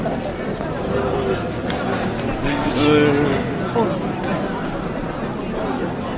Saint - Aubin - Dupuy, Toulouse, France - Saint Aubin outdoor Market, on sunday.
Outdoor maket of Saint Aubin on sunday is a real good place to listen and enjoy. Enjoy the girl who is shouting "Le journal la feuille" ("the newspaper called "la feuille", "The leaf")...a fake newpapers. Many people are walking and looking for something to buy or to eat... Food, jewellery, clothes, and some artistic objets are there. It's a just a pleasure for listeners and walkers...
18 March, 12:00